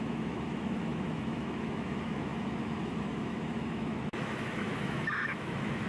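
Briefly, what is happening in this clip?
Steady engine rumble of idling emergency vehicles.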